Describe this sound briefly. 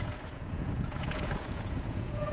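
Mountain bike descending a dirt trail at speed: wind buffeting the microphone and tyre rumble over the dirt.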